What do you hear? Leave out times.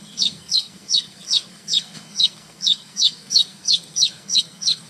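Baby chicks peeping.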